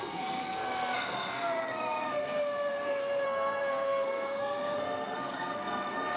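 Helicopter engine whine, one steady tone over a noisy rush, that sags in pitch about one and a half seconds in and then holds lower.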